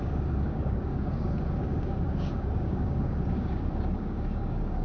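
Steady low rumble of a car's running engine heard from inside the cabin.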